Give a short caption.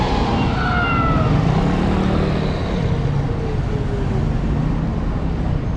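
Electric skateboard motors whining as the board accelerates and slows.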